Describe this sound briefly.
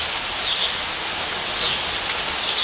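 Steady rain falling.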